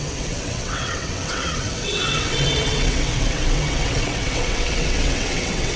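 Outdoor background: a steady low rumble of distant traffic, with a bird giving a few short calls about a half to two and a half seconds in.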